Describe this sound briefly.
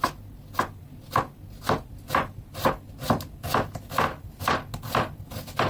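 A chef's knife slicing a red onion on a wooden cutting board.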